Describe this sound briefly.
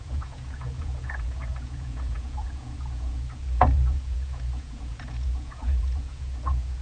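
Wind rumbling unsteadily on the microphone aboard a sailboat under way, with scattered light clicks and taps throughout.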